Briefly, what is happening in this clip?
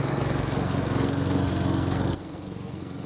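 Ruris self-propelled walk-behind lawn mower running while mowing, a steady drone with a strong low hum.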